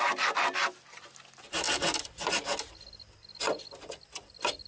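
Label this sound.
hand saw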